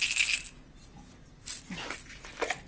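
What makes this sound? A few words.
pill bottle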